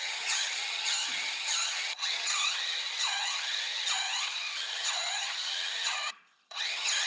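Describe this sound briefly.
DeWalt 20-volt cordless grease gun running continuously, pumping grease into the backhoe's pivot fittings. Its motor whine dips and recovers in pitch over and over as each piston stroke pushes against the fitting.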